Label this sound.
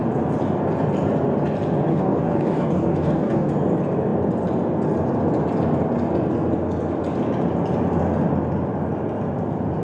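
rumble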